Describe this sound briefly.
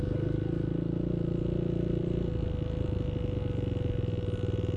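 Small dirt-bike engine running steadily at riding speed, heard close up.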